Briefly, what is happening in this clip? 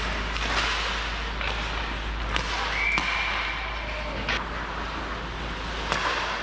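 Hockey game in play: sharp cracks of sticks and puck over the steady din of the rink.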